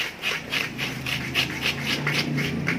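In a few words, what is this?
spoon scraping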